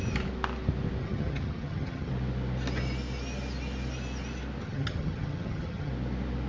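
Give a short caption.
Pen-style electric screwdriver whining in three short runs as it backs out the screws holding a laser printer's logic card. A steady low hum lies underneath.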